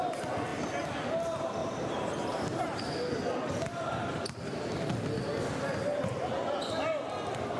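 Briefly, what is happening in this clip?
Basketballs bouncing on a hardwood gym floor, a thud now and then over the steady chatter of many voices, echoing in a large gymnasium.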